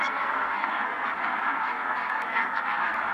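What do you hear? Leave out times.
A large flock of Ross's geese calling all at once: a steady, unbroken chorus of many overlapping honks.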